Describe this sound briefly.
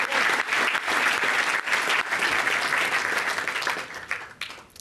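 A large audience applauding.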